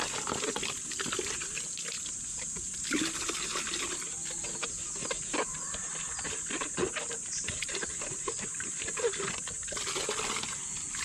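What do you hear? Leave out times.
Water trickling and splashing from a tap on a blue pipe, with scattered knocks and clicks of plastic poultry waterers being handled.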